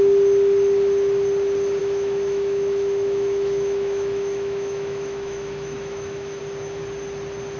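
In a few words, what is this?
singing bowl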